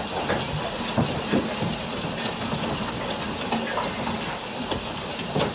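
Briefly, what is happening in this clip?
Hailstorm with heavy rain: a steady wash of rain noise dense with many irregular, sharp knocks of hailstones striking the window, roofs and parked cars.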